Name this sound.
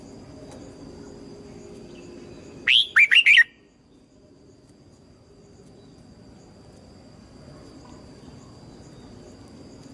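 bulbul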